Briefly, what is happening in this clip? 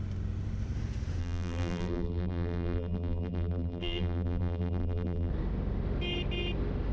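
Suzuki motorcycle engine running under way, heard from the rider's seat with heavy wind noise on the microphone.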